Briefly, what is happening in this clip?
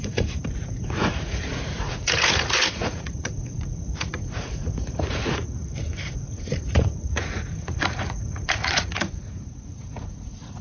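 Cartridges being thumbed one by one through the loading gate into a lever-action rifle's tube magazine: irregular metallic clicks and small knocks.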